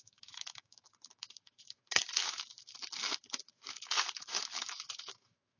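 Plastic card sleeve and wrapping crinkling and rustling in the hands while a trading card is handled, in irregular bursts, with one sharp click a little over one and a half seconds in.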